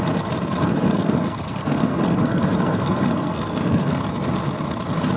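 Brazing torch flame burning with a steady rumble while a joint in a refrigerator's sealed-system tubing at the compressor is heated.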